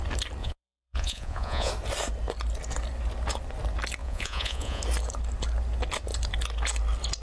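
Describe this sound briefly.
Metal spoon scraping and clicking against the inside of a small metal tin as stiff food is dug out, which she finds hard to scoop. The sound is loud and ear-grating.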